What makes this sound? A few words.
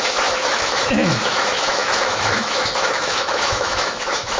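applause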